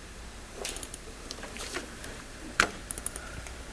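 Scattered clicks and taps on a laptop's keys and trackpad, with one louder click about three seconds in, over a steady low room hum.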